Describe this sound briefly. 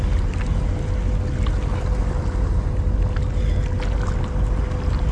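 Steady low rumble with a constant hum, typical of a boat engine running out on the harbour, with scattered faint ticks over it.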